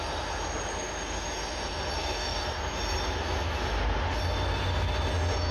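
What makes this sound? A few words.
train wheels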